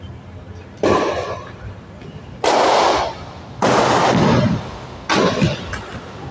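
Badminton rackets striking a shuttlecock in a rally: four sharp hits about a second to a second and a half apart, each echoing briefly in a large hall, the third one loudest.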